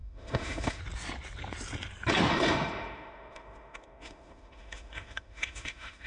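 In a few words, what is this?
revolver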